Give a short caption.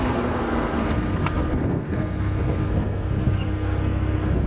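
Strong wind buffeting an outdoor camera microphone.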